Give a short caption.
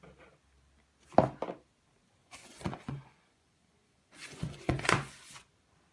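Cardboard box being handled and turned over on a wooden table.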